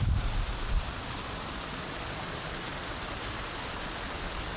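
Water pouring over a small concrete dam spillway into a creek pool: a steady rushing. A few low thumps on the microphone in the first second.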